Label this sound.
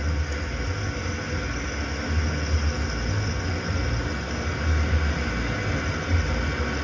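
metal lathe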